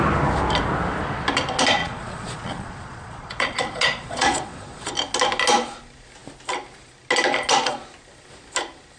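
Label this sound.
wrench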